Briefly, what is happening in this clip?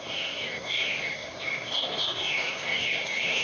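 Common myna calling.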